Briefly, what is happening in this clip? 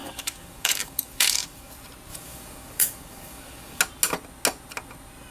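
Screwdriver working the four screws out of the plastic back cover of a Dell 1704FPVt LCD monitor: irregular sharp clicks and small metallic clinks.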